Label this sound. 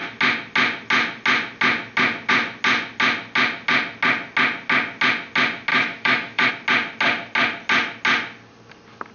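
hammer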